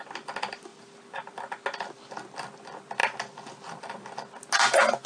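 Handling noise of hands working on a shotgun's action: scattered small clicks and rustles, with a louder scrape about four and a half seconds in.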